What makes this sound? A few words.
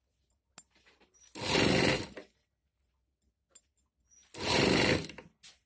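sewing machine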